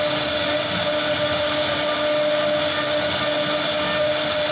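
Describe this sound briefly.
CNC router spindle running with a fine carving bit cutting into a wooden panel: a steady high-speed whine with the hiss of the bit milling wood.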